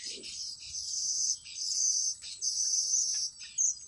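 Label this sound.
bird chick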